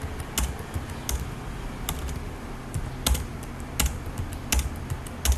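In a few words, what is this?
keyboard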